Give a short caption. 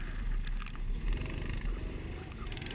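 Go-kart engine running at racing load, its pitch rising and falling over and over as the kart accelerates and lifts off through the corners, over a heavy low rumble and a steady hiss.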